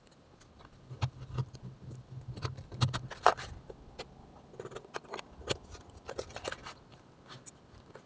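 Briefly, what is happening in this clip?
Hard plastic toy parts clicking, knocking and rattling as a toy play-dough noodle press is handled.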